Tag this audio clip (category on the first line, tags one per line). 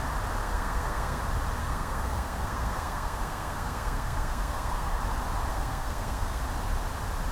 Soundscapes > Nature
soundscape
alice-holt-forest
natural-soundscape
meadow
raspberry-pi
field-recording
nature
phenological-recording